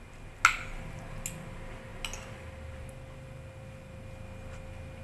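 Metal spoon and fork clicking against a bowl while eating: three or four sharp clicks just under a second apart, the first the loudest, over a faint low hum.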